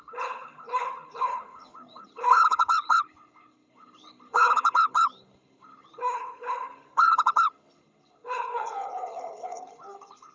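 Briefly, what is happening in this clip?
Zebra dove singing.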